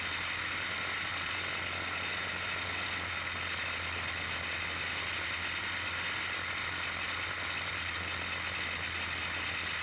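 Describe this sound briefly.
Single-cylinder racing kart engine running at speed, heard onboard the kart as a steady, unbroken drone.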